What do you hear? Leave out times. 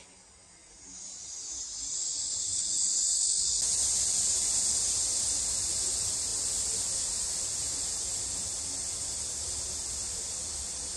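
Korean horn bow (gakgung) loosing an arrow.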